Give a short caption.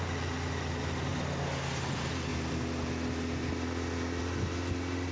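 Motorcycle engine running steadily at cruising speed, with a constant rush of road and wind noise.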